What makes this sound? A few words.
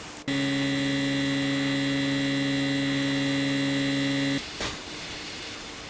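electrical hum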